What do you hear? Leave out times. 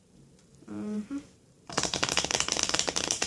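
A deck of playing cards riffle shuffled in the hands.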